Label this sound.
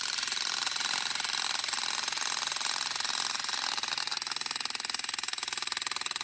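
jackhammer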